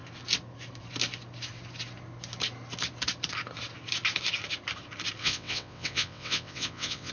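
A fingertip mixing and pressing crumbly waffle dough in a thin plastic candy-kit tray: a run of small, irregular clicks and scratches on the plastic, over a faint steady low hum.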